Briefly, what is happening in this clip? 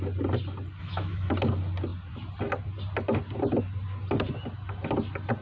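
Small plastic parts clicking and tapping together by hand as springs and pieces are fitted into a blue plastic trigger housing on a wooden tabletop. Irregular sharp clicks.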